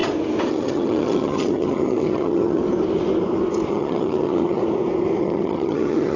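Forge burning with its blow-dryer blower forcing air in: a steady rushing noise. A few light clicks, and a sharper knock near the end.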